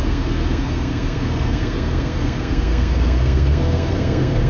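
Porsche 911 GT3's flat-six engine running at low speed, a low rumble heard from inside the cabin, growing louder about two and a half seconds in and again near the end as the throttle is eased on.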